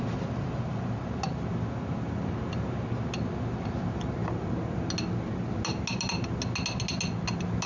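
A metal spoon clicking against a small cup while scooping yogurt out: a few scattered ticks, then a quick run of about a dozen sharp clicks near the end, over a steady low hum.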